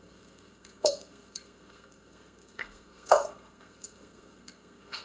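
Metal kitchen tongs clicking a few times while handling a cooked dumpling in its cloth wrapping on a wooden board: three short clicks, the loudest a little past three seconds in.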